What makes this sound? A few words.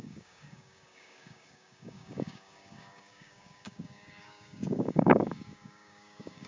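model airplane engine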